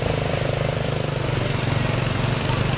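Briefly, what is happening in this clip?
Diesel engine of a Mercedes-Benz coach running at low speed while the bus manoeuvres.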